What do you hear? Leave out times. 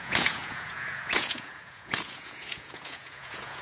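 Footsteps crunching through dry leaf litter and brush, with sharp snaps of twigs and sticks breaking underfoot or springing back.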